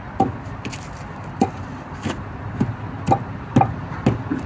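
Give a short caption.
Mallet tapping a concrete garden edging strip to bed it down in its trench.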